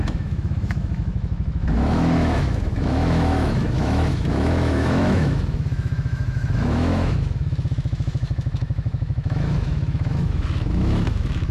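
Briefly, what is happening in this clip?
Quad ATV engine running close-up from an onboard camera, revved in repeated surges that rise and fall in pitch.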